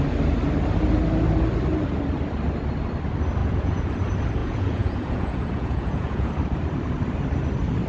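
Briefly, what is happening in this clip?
Steady city traffic noise with a deep low rumble.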